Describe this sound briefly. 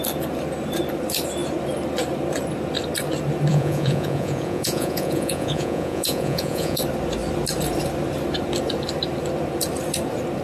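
Close eating sounds: crisp bites and crunching chews of raw green mango slices, with many sharp crackles scattered through.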